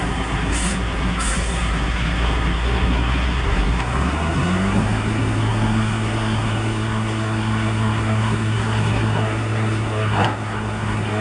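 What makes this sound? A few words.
diesel engine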